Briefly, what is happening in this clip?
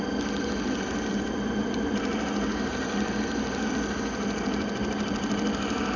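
Stationary disc sander running steadily, with a hiss of sanding while a small cocobolo drawer pull is held against the abrasive disc.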